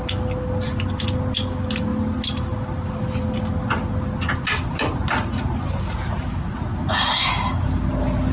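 Scattered light metallic clicks and clinks of a ratchet, socket and extension being taken apart and handled at a shock mount, over a faint steady hum, with a short rustle near the end.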